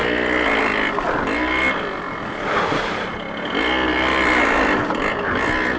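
Babetta 210 moped's small two-stroke engine running, revving up and down several times so its pitch rises and falls.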